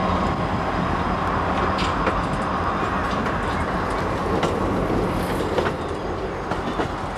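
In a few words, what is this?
passenger train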